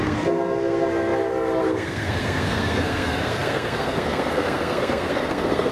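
A train horn sounds a chord once for about a second and a half, starting about half a second in, as a warning for the grade crossing. Then a passenger train of bilevel cars passes close at speed, a steady rush and rumble of wheels on rail with clickety-clack.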